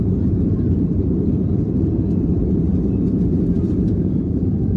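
Boeing 737-800's CFM56-7B jet engines at takeoff thrust, with the wheels rumbling on the runway, heard from inside the cabin during the takeoff roll: a loud, steady low rumble.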